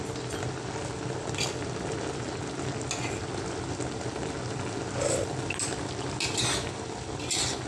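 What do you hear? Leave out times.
Milkfish paksiw cooking in a metal wok, sizzling steadily.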